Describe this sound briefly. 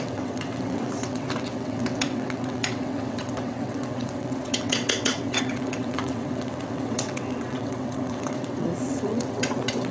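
Soft boiled potatoes being mashed into a purée in a glazed bowl with a hand-held metal utensil.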